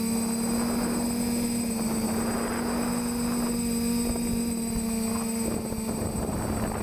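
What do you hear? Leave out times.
TBS Discovery quadcopter's brushless motors and propellers running with a steady whining hum, recorded by the onboard camera.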